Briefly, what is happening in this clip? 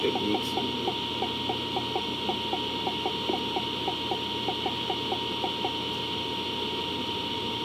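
Steady hum and hiss of room and recording noise with a thin steady high tone.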